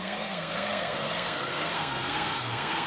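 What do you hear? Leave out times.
Turbocharged diesel engine of an Allis-Chalmers Pro Farm pulling tractor running flat out under the sled's load, its pitch sagging and wavering as it digs down the track.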